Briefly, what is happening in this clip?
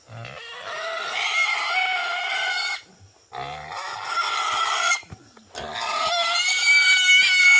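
Wild boar squealing over and over.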